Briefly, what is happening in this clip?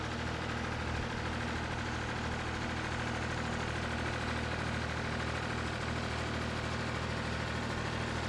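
Massey Ferguson 135 tractor engine running steadily under load as it pulls a plough.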